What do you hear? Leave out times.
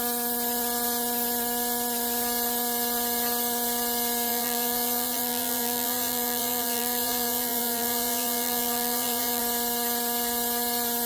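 Pneumatic air scribe running steadily: a constant high buzz with a hiss of air as its vibrating stylus chips shale away from a fossil leaf.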